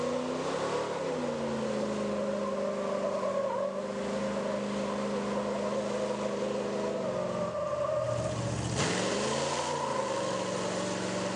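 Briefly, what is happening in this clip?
Pickup truck engines running hard at steady high revs under load in a tug-of-war pull. The note wavers a couple of times.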